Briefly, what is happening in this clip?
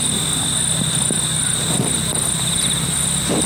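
Insects chirping in a steady, high, unbroken drone.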